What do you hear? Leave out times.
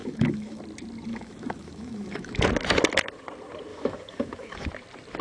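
Water splashing and gurgling as a whitewater kayak capsizes and is rolled back upright, heard from a camera on the bow that goes under the water.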